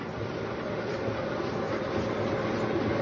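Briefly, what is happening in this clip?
Log-peeling machine running, its electric motor and chain-driven spiral rollers turning a log, a steady mechanical whir with a hum.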